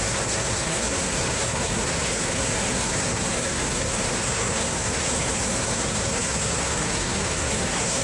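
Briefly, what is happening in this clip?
Floodwater rushing over a road in a loud, steady noise, with wind buffeting the microphone.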